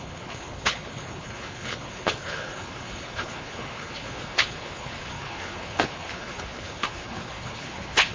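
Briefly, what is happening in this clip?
Sneakers landing on a thin exercise mat over concrete during repeated lateral jumping burpees.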